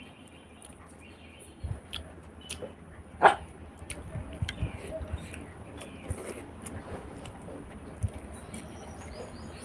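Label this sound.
dog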